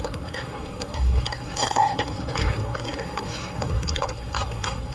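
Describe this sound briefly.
A Doberman licking and chewing food out of a glass bowl, making many small clicks. Now and then it knocks the glass into a short ringing clink.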